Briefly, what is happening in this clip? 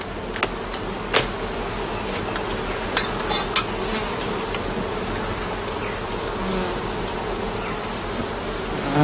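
Honeybee colony buzzing steadily in an opened hive.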